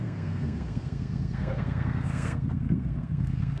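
Suzuki GSX-S1000 inline-four motorcycle engine as the bike approaches through a bend. Its pitch falls in the first second, then it runs on steadily and cuts off abruptly near the end.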